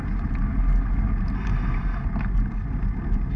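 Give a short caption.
Rumble of a mountain bike riding over a dirt trail, picked up by a bike-mounted GoPro along with wind buffeting on its microphone, with frequent small clicks and rattles from bumps in the trail.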